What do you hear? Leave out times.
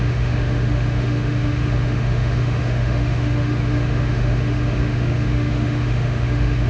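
A steady low mechanical hum with a fainter higher tone over it, holding an even level throughout.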